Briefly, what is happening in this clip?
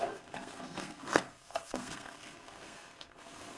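A cardboard box being opened.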